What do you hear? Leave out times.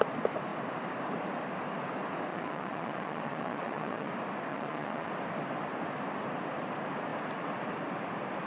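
Creek water rushing over rapids: a steady, even rush.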